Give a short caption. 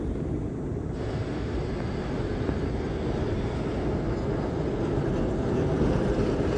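KTM-1 heritage tram with a KTP-1 trailer running along street rails, a steady low rumble that grows slowly louder as it draws close.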